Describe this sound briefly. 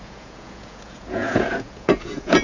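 Cookware and food packaging handled on a plastic camp table.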